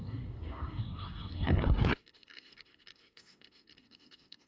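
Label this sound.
scissors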